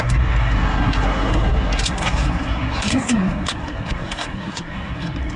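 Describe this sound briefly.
Clear plastic clamshell pastry container crackling and clicking as it is handled and a cheese bite is taken out, with chewing.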